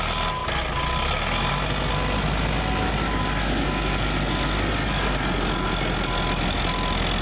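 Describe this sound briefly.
An engine running steadily, with a thin high whine over its low hum.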